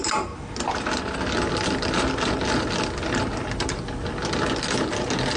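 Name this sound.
lathe collet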